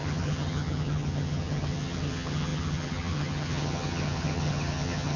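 Wind buffeting the microphone of a head-mounted action camera: a steady low rumble with no other distinct sound.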